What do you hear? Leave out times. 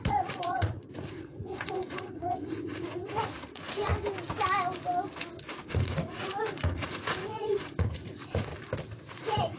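A toddler's voice babbling and calling out without clear words, with scattered sharp knocks.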